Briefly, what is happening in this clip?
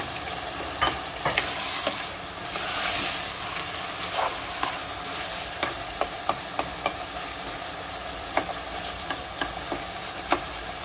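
Chicken mince and tomatoes frying in a non-stick pan, a steady sizzle, while a spatula stirs through it with scattered sharp clicks and scrapes against the pan.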